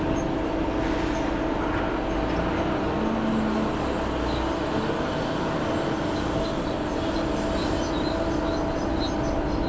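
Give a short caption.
Heavy plant at work: a Hidromek HMK 640 wheel loader and a tracked Terex Finlay screening plant running together.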